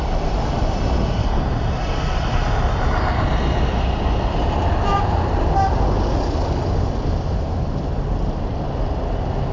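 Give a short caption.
Steady wind rumble on the microphone of a camera on a moving bicycle, mixed with road traffic noise.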